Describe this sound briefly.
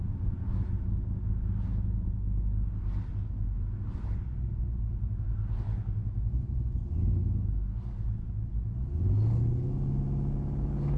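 The 1973 Chrysler Newport's 400 big-block V8 running at low revs.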